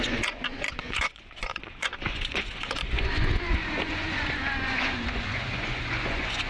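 Rapid sharp knocks and thumps of handling noise from a handheld camera being carried along at a hurry, with a short lull about one and a half seconds in. After that come indistinct voices over a steady outdoor noise.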